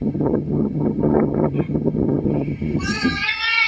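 A rough, unpitched noise for about three seconds, then an infant lets out one long, wavering, high cry in the last second.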